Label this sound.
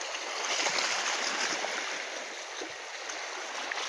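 ocean waves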